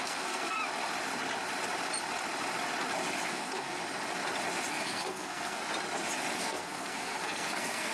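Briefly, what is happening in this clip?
Diesel Labrie Automizer side-loader garbage truck running while its hydraulic arm grips a cart and lifts it over the hopper, with mechanical clatter and clicks.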